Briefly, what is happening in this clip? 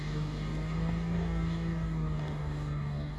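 Engine of a tracked all-terrain vehicle running under load as it crawls across the marsh.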